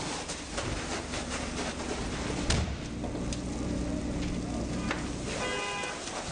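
Cars burning under a carport: a steady rumble of flames and hose spray full of crackles and pops, with one sharp pop about two seconds in. Near the end a vehicle horn sounds in two short blasts.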